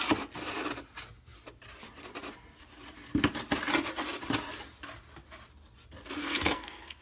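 Cardboard pet carrier being handled and its top flaps pulled open: cardboard scraping and rubbing in several bursts, with the loudest near the start, about three seconds in and about six seconds in.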